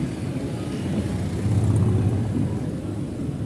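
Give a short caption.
Road traffic heard from a moving open electric tricycle.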